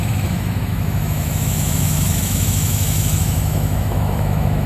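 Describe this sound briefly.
Steady low mechanical hum with a rumble beneath it.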